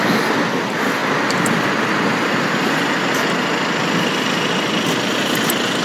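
Steady road traffic noise from a wide multi-lane city road, with cars running past.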